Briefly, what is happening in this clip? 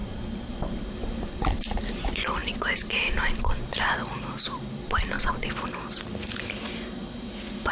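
A woman whispering close to a handheld stereo recorder's microphones, with many small mouth and handling clicks.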